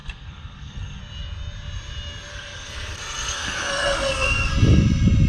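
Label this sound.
electric ducted fan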